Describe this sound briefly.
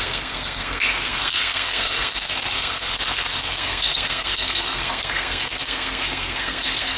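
Croquettes shallow-frying in hot oil in a frying pan: a steady sizzle full of small crackles.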